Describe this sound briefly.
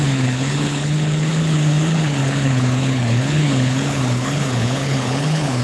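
Turbocharged International Harvester diesel pulling tractor at full throttle under load, dragging a weight sled.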